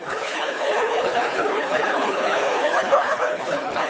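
A crowd of students in a lecture hall talking at once: a steady hubbub of many overlapping voices.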